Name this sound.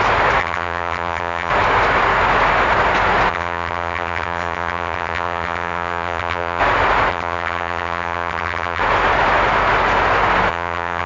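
diesel locomotive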